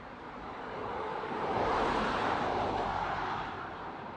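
Land Rover Defender driving past, its engine and tyre noise swelling to a peak about two seconds in and then fading.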